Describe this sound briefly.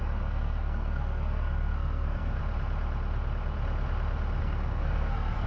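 2000 Case 580L backhoe loader's four-cylinder diesel engine idling steadily.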